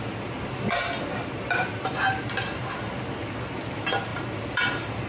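A spatula scraping and knocking against the inside of a pot as the last of a thick chili is scraped out, making about seven sharp clinks, some ringing briefly, over a steady low hum.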